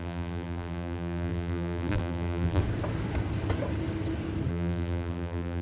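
Airport terminal hall ambience: a steady low hum with a few sharp clicks about two to three and a half seconds in.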